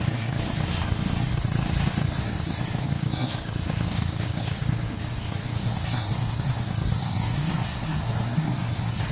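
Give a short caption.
1958 Massey Ferguson 35 tractor running steadily with its bush hog working, a low drone, with a few sharp snaps and short high chirps on top.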